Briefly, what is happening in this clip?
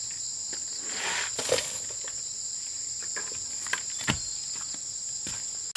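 Insects drone steadily in a high, even chorus.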